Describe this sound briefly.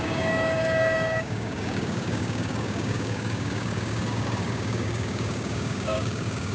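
Steady traffic and engine noise from the surrounding roadside yard.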